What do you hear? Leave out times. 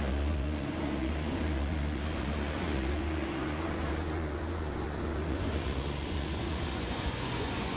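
Heavy truck diesel engine running steadily, a low engine hum under road noise.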